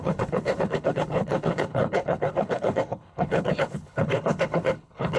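A small hand saw blade on a folding multi-tool cutting out the corner of a countertop in quick back-and-forth strokes, about nine a second. The sawing comes in runs, with short pauses about three, four and five seconds in.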